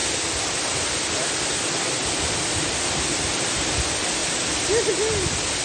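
Waterfall rushing steadily, an even roar of falling water. About five seconds in, three short rising-and-falling tones sound briefly over it.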